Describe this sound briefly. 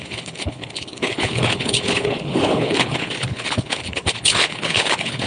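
Black plastic courier bag crinkling and rustling as a tape-wrapped cardboard box is slid out of it, with a few light knocks from the box.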